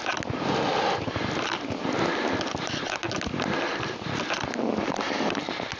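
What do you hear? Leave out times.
Mountain bike riding through fresh snow: tyres crunching and the bike rattling, heard as many irregular sharp clicks and crackles over a steady rolling noise.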